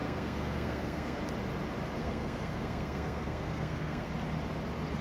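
Steady low mechanical drone with a continuous hum, echoing in an enclosed concrete loading dock.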